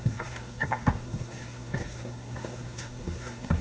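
A dry-erase marker writing a word on a whiteboard: faint, irregular short squeaks and taps of the tip on the board.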